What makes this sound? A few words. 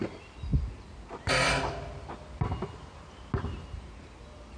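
basketball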